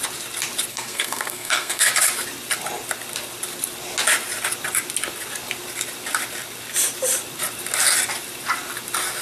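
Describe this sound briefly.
Thin wooden model-aircraft kit parts being handled and fitted together on a worktable.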